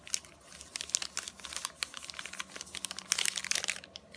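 Clear plastic bag crinkling in the hands as the router's bagged antennas are handled, a run of irregular crackles.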